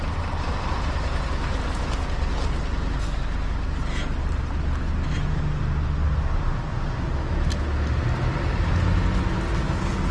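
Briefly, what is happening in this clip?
Box truck's engine running.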